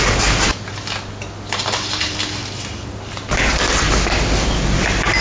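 Soft crinkling of a paper baking-powder sachet and light clicks of a teaspoon scooping from it. About a second in the sound drops almost to silence for a couple of seconds, then the faint rustling and clicking resume.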